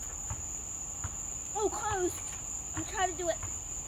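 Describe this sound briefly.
Crickets chirping in a steady, high-pitched chorus, with a few short snatches of voices over it.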